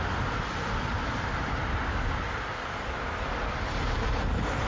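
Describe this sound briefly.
Road traffic going by on a city street.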